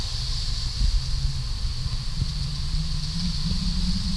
Sound effects > Natural elements and explosions
Rainy day through a tree using a contact microphone through a TASCAM DR-05X